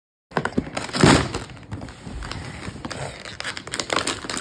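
Foil blind bag crinkling and crackling in a child's hands as it is torn open, starting about half a second in, with one loud sharp crackle soon after.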